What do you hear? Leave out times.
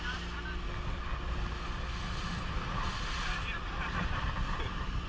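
Outboard motor of an open fibreglass boat running steadily under way, with wind on the microphone and water rushing past the hull.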